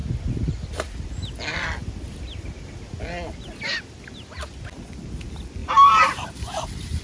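Domestic geese honking now and then, several separate calls with the loudest just after five and a half seconds in, and short high chirps in between.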